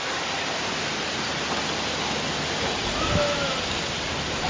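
Steady hiss of heavy rain in gusty wind, with a brief low gust a little past the middle.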